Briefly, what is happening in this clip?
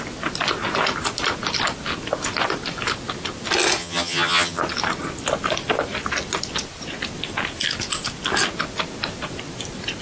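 Close-miked chewing and biting of crunchy seafood: a dense run of wet crackles and crunches, with a few louder cracks.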